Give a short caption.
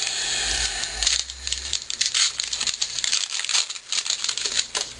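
A 2010 Topps 206 card pack being torn open, its wrapper crinkling and rustling in the hands as the cards are pulled out: a run of irregular crackles.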